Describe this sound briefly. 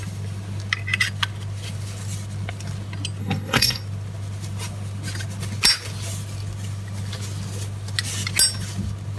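Handling of a chrome Zippo lighter case and its arc-lighter insert: soft rustling and light taps, broken by several sharp metallic clicks and clinks, over a steady low hum.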